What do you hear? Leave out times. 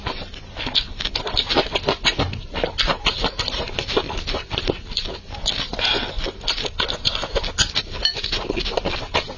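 Close-miked eating of spicy noodles and sausage: wet chewing and mouth clicks throughout.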